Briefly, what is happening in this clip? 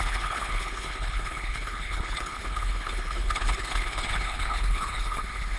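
Baja mini bike's small single-cylinder engine running under way.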